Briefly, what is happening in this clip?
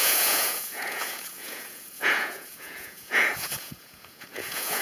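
Skis scraping and hissing on hard snow in a series of turns.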